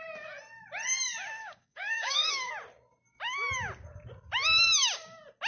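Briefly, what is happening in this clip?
Newborn tabby kittens mewing, one short high cry after another in quick succession, each rising and falling in pitch. A few thumps of handling come in among the cries.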